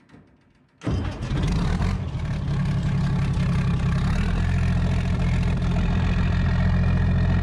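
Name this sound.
diesel engine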